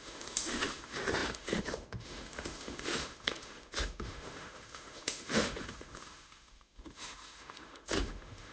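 Hands squeezing, stretching and kneading glossy slime mixed with clay, glitter and beads, giving irregular sticky squelches and sharp little clicks and pops as the slime pulls apart and air pockets burst.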